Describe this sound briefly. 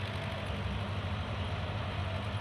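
Diesel engines running steadily: a Caterpillar E120B hydraulic excavator working as it swings and dumps a bucket of soil into a tractor trolley, with a farm tractor idling alongside.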